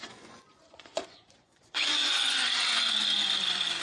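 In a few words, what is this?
tile cutter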